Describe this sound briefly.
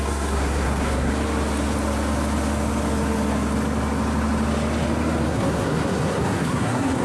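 Diesel engine of a tracked snow groomer running steadily as the machine pushes snow with its front blade, its pitch drifting slightly up and down.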